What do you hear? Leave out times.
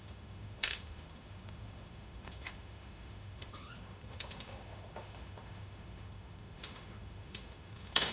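Kittens playing on a glass tabletop: scattered taps and clicks from paws and toys.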